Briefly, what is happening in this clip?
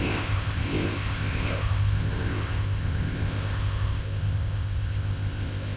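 Honda Civic's B16 inline-four running through a new 2.5-inch exhaust with a 200-cell cat and twin-loop muffler, heard at the tailpipe.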